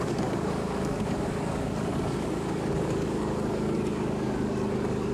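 Miniature ride-on train's engine running steadily as the train travels, a constant hum over a fast low pulse.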